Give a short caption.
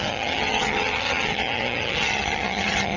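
Backpack brush cutter's small petrol engine running hard while cutting dry grass and weeds, its pitch rising and falling again and again as the load on the cutting head changes, with scattered short clicks.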